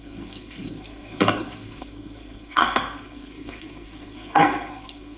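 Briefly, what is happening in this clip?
Wire whisk stirring a gram flour and melted ghee batter in a glass mixing bowl.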